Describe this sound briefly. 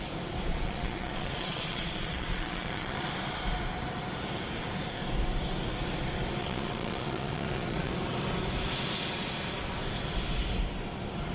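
Airbus A330-300 jet engines running steadily during pushback, a continuous jet noise with a high whine that swells and eases a few times.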